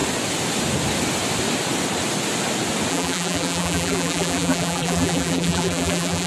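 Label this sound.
dam spillway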